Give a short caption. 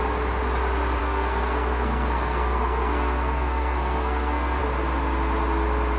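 Log loader's engine starting up and running steadily with a deep rumble.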